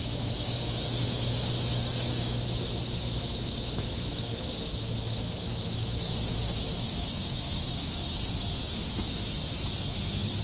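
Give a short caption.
A steady chorus of summer insects: a dense, high, unbroken buzzing.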